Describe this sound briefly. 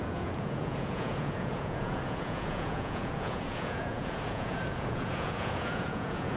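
Steady loud rush of wind on the microphone mixed with boat and water noise.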